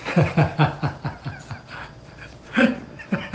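A man chuckling quietly in two runs of short, quick laughs, each lasting about a second, the second starting louder.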